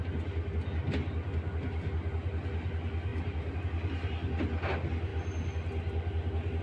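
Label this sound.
diesel locomotive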